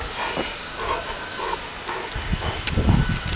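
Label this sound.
dog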